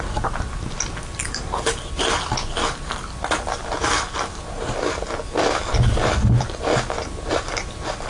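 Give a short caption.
Close-miked biting, crunching and chewing of crisp snacks soaked in strawberry milk: many small crisp crunches, with a few deeper thuds now and then.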